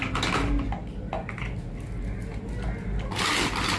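Hard plastic toys and building blocks clicking and clattering as they are handled and sorted through, with a louder burst of rummaging about three seconds in.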